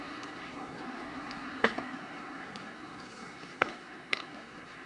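Stunt scooter's small wheels rolling over a concrete skatepark surface with a steady rumble. Several sharp clacks cut through it: two close together about two seconds in, and two more near the end.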